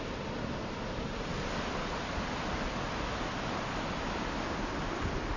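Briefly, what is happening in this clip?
Mountain river rushing over rocks.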